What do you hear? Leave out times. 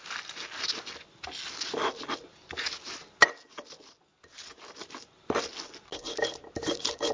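Stone pestle grinding roasted chillies and spices into a paste on a stone mortar (ulekan and cobek): gritty rubbing strokes in bouts with short pauses, and a few sharp knocks of stone on stone.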